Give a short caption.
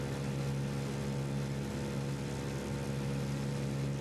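A boat's motor running steadily at constant speed, a loud unbroken drone with no change in pitch.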